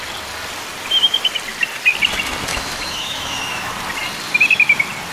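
Bald eagle calling: quick runs of high, piping chitter notes, a few brief ones early on and louder runs near the end. A steady hiss of outdoor ambience runs underneath.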